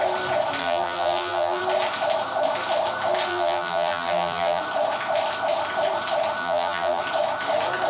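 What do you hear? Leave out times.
Heavy rain pouring down and splashing on a flooded paved courtyard, a steady hiss of falling water.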